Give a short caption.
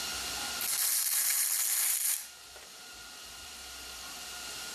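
A MIG welder crackling through two short welds on steel.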